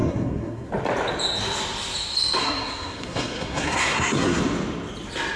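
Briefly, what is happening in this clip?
Real tennis (jeu de paume) rally: a string of sharp knocks as the ball is struck by rackets and bounces off the walls, floor and penthouse roof, each knock echoing in the large indoor court.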